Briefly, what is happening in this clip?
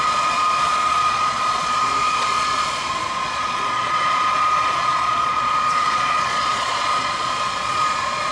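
Jet turbine whine on the flightline, a steady high tone over a rushing hiss.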